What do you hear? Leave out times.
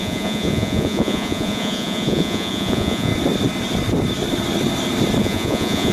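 JR East 211 series electric multiple unit pulling out of a station, with wheels rumbling and knocking on the rails.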